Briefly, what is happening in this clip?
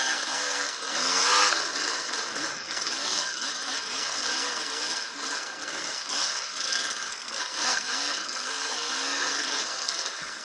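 Enduro dirt bike engine revving up and down as it is ridden over rough singletrack, with several short, louder surges of throttle.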